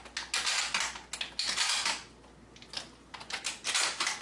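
Dummy shotgun shells being pushed in quick succession into a pump shotgun's tube magazine through the loading port, a rapid clicking and clattering of shells and the shell latch in several short bursts.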